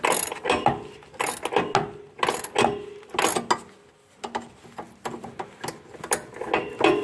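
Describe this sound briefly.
Hand ratchet clicking in repeated back-and-forth strokes, with small metal tool clinks, as a loosened nut on a car's rear anti-roll bar link is run off.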